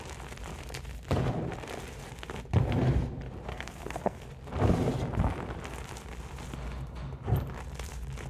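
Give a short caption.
Hands crushing and crumbling Picsil chalk blocks into powder: a dense run of dry crunches and crackles.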